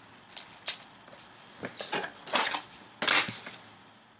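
A trading card being slid into plastic card sleeves: a thin penny sleeve crinkling and rustling, then the sleeved card scraping into a rigid top loader. It comes as a string of short rustles and scrapes, the loudest a little past three seconds in.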